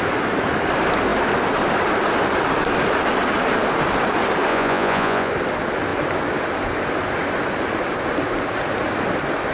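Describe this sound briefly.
Steady rushing of a river flowing close by.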